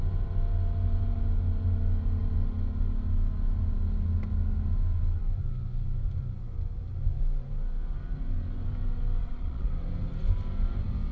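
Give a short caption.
Nissan Pathfinder engine working hard as it drives up sand dunes, heard from inside the cabin as a deep, loud rumble that builds as it pulls away, its note rising and falling with the revs.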